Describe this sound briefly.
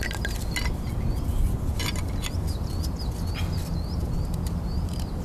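Dry sticks and kindling clicking and snapping as they are handled, cut with a knife and laid for a campfire.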